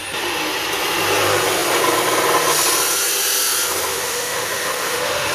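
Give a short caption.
Makita abrasive cut-off saw cutting through 30x20 mm rectangular steel tube, the disc grinding through the metal with a loud, steady hiss.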